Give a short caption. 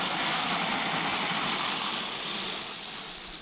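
Wheeled grass sled rolling down a grassy slope.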